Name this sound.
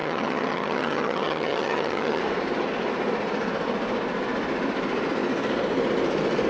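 steam locomotive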